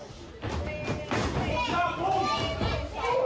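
One sharp smack about one and a half seconds in, as a blow or a body lands in a wrestling ring. Around it, a small live crowd calls out with children's high voices, echoing in a hall.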